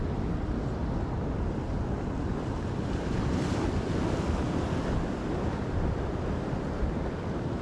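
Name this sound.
ocean waves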